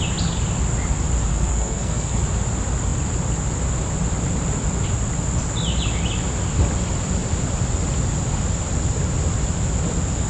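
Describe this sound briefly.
Steady, high-pitched chorus of summer insects, a continuous unbroken drone, with a few short chirps now and then over a low, steady outdoor rumble.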